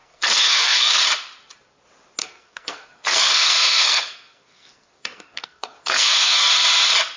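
Cordless power driver with a socket spinning out camshaft bearing-cap bolts on a Toyota 2ZZ-GE cylinder head. It runs in three short bursts of about a second each, with small metallic clicks between them as the socket is moved from bolt to bolt.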